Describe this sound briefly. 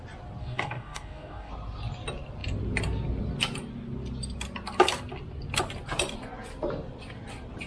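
Scattered sharp clinks and knocks of small hard objects being handled, about a dozen at uneven intervals.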